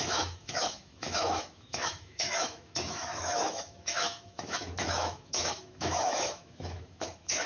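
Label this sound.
spoon in pan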